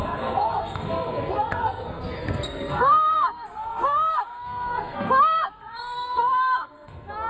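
A basketball is dribbled on a hardwood gym floor. From about the middle on, sneakers squeak sharply on the floor about six times, short high squeals that are the loudest sounds here.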